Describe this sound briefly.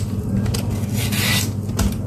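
A small kitchen knife peeling the thick green skin off a matooke (green cooking banana).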